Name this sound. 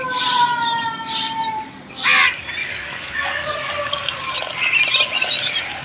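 broom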